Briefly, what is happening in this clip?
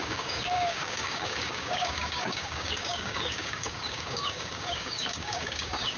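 Small birds chirping and chickens clucking in short repeated calls, over a steady crackling sizzle of leaves frying in hot oil in a wok over a wood fire.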